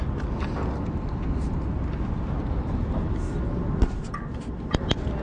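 Steady low outdoor rumble, with a few sharp clicks about four and five seconds in.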